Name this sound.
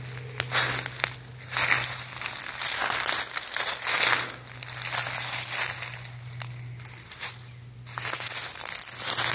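footsteps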